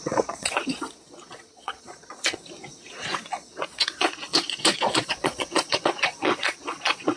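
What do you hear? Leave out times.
Close-miked chewing and crunching of a mouthful of buffalo innards curry and rice, many quick irregular clicks from the mouth.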